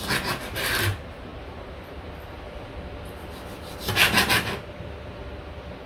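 Chef's knife slicing through cucumber onto a plastic cutting board: two short runs of a few quick cuts, one right at the start and one about four seconds in.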